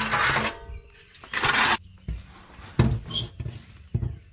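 A metal exhaust downpipe (the stock 300ZX downpipe) being handled and offered up under the car for a test fit. Two long scrapes come in the first two seconds, then a few sharp metallic knocks.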